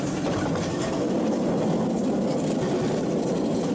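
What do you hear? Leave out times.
Miniature railway train running along the track, heard from on board: a steady rumble of the wheels with sharp clicks now and then over rail joints and points.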